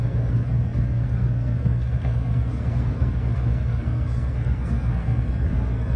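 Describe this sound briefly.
Marine engines of boats motoring slowly through a lock chamber: a steady low engine drone that holds an even level throughout.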